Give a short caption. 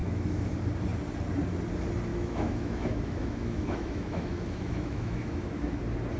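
205-series electric commuter train moving slowly along the platform: a steady low rumble and hum, with irregular clacks as the wheels pass over rail joints.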